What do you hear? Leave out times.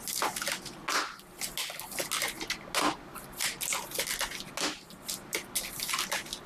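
Trading cards being handled and slid against each other on a table.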